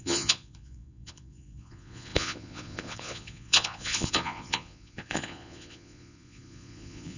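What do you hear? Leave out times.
Metal hand tools clinking against bolts and metal parts under a car: a scatter of sharp clinks.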